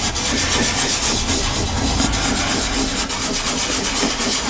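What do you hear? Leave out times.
A fingertip rubbing soft pastel into the tooth of pastel paper in tiny circles, blending and softening the colour.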